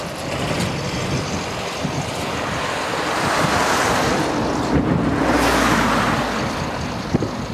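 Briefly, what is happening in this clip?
Small narrow-gauge diesel locomotive running past at close range.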